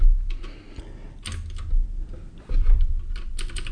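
Computer keyboard keystrokes: a few scattered clicks, then a quicker run of keystrokes near the end.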